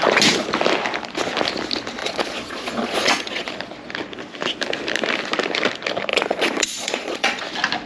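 Nylon ripstop dry bag crinkling and rustling as its top is rolled down and folded shut by hand, with many sharp clicks and crackles among it, the sharpest about six and a half seconds in. It dies away near the end.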